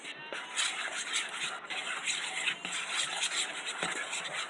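A fork stirring and scraping through thin, wet batter in a bowl, in quick irregular strokes against the bowl's sides. The batter is being mixed smooth and thin, to a paint-like consistency.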